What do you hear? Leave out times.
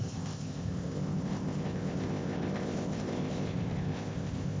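KTM-5M3 (71-605) tram running, heard from inside the passenger cabin.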